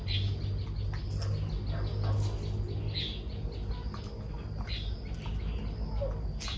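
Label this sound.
birds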